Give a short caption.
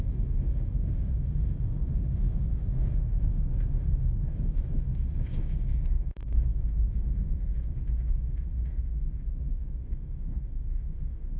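A car driving on city streets, a steady low rumble of engine and road noise.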